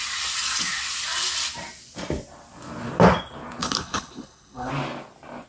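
Aerosol can of hair mousse hissing as foam sprays out, stopping about one and a half seconds in. About a second and a half later comes a loud knock, followed by a few quick clicks and a short rustle.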